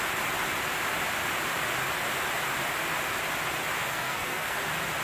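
Steady, even background hiss with no other distinct sound.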